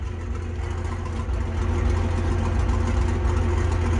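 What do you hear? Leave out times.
Unmuffled Cummins 855 inline-six diesel in a Versatile 800 tractor starting.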